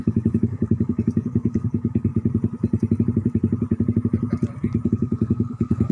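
Small engine running steadily at an even speed, a fast, regular putter of about eleven beats a second.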